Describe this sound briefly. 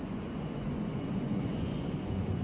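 Seoul Subway Line 4 train moving past behind platform screen doors.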